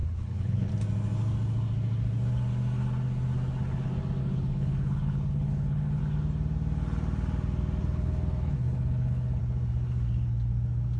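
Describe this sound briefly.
Dodge Magnum's 400 cubic inch V8 with a Holley four-barrel carburetor accelerating from a stop, heard from inside the cabin.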